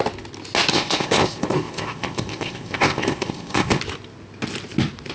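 Plastic VHS cassette and its clamshell case being handled: a series of sharp clicks and clacks, with some plastic crinkling, in a few clusters.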